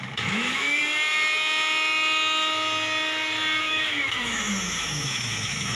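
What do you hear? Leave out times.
Electric countertop blender motor running with an empty jar.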